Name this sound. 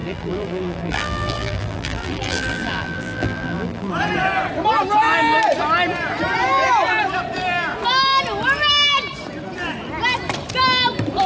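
crowd shouting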